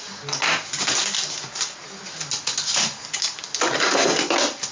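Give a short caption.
Plastic courier mailer bag being handled and torn open, crinkling and rustling.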